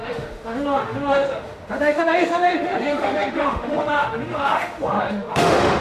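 Voices calling out without a break during a police advance under fire, then a single loud bang near the end.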